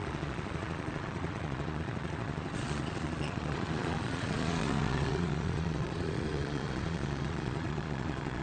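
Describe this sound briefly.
A small engine running steadily.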